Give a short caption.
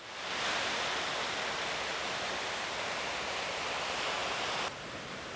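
Steady hiss of ocean surf washing onto a beach.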